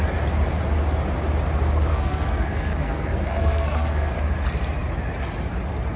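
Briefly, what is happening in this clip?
Steady low rumble of wind on the microphone, with faint outdoor ambience behind it.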